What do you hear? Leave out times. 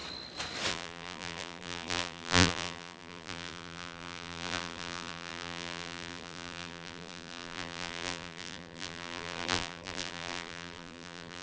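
Thin plastic raincoat rustling and crinkling as it is unfolded and pulled on, with irregular sharp crackles.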